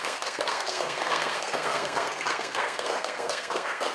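A crowd applauding: many hands clapping in a dense, steady patter.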